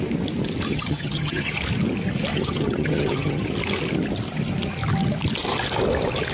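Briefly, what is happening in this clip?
Wind on the microphone and small waves lapping against a rocky embankment, with a few light clicks from handling.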